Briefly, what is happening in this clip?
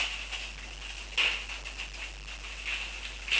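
Litter of month-old Dogue de Bordeaux puppies eating together from one pile of food: irregular wet smacking, lapping and chewing noises.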